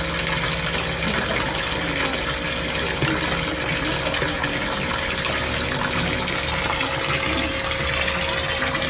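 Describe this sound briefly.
Steady stream of water pouring from a pipe into a small concrete pond, splashing on the surface.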